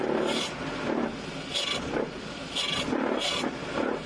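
UAZ 452's 2.5-litre petrol four-cylinder engine turning over and catching on a newly fitted SU carburettor, its throttle worked by hand, so the sound comes and goes in uneven bursts.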